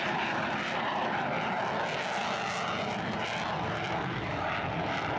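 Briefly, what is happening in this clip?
Fixed-wing aircraft engine running steadily, loud and continuous.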